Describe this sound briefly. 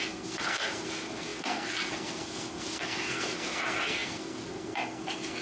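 A spoon stirring in a plastic mixing bowl.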